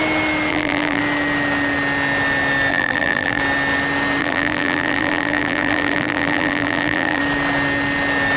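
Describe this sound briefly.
HobbyKing Sky Eye RC plane's electric motor and propeller, heard from the onboard camera: a steady whine over rushing air.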